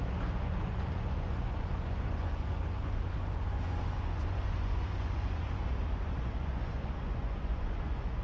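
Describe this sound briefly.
Semi truck's diesel engine running steadily at low speed.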